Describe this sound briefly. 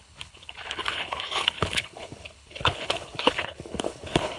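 Rustling and scraping of a phone being carried and handled with its microphone covered, with scattered clicks and knocks.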